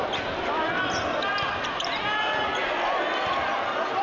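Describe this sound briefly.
Basketball being dribbled on a hardwood gym court, its bounces sounding over the steady chatter and shouts of a crowd in the gym.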